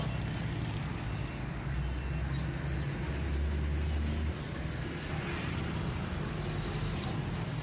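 Outdoor street ambience: a steady low rumble of road traffic, heavier from about one and a half seconds in until it drops off abruptly around halfway through.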